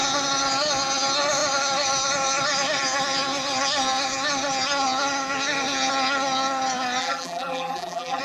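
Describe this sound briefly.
Methanol-fuelled racing outboard motor on a hydroplane running hard at steady high revs.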